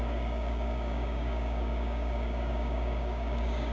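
Steady low background hum with a few constant tones above it, unchanging throughout.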